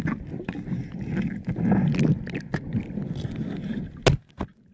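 Muffled underwater sound of a diver moving through a river: uneven low rumbling water noise with small knocks, and one sharp click about four seconds in.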